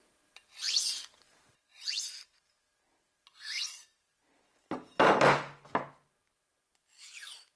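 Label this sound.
knife sharpening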